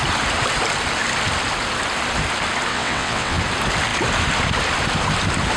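Small waves washing and lapping at the shoreline: a steady hiss of moving water with soft low splashes, coming more often in the second half.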